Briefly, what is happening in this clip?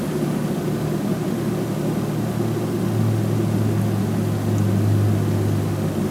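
Room tone.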